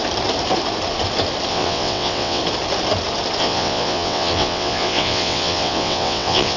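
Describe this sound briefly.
Water running from a brass tap and splashing onto stone as arms and feet are washed under it: a steady run of water with many small splashes.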